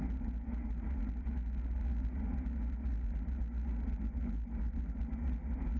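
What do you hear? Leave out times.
Wind buffeting a bicycle-mounted camera's microphone while riding at race speed: a loud, steady low rumble.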